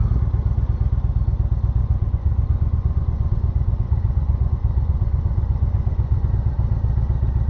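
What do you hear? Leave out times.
Motorcycle engine running under way.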